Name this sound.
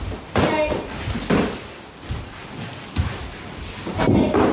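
kick mitt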